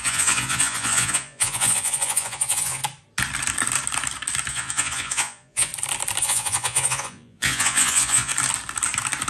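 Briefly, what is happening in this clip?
Fast typing on mechanical gaming keyboards with blue and red switches, an Acer Predator Aethon 500 and an HP Pavilion Gaming Keyboard 800. Dense runs of key clicks are broken by brief pauses.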